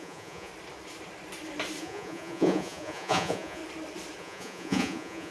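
A spatula knocking and scraping against a frying pan while a thick mixture is stirred: four short clinks, the loudest about two and a half seconds in, over a faint steady hum.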